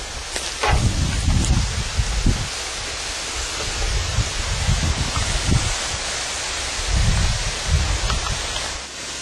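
Wind buffeting the microphone in uneven low gusts over a steady outdoor rustle, with a sharp click about half a second in.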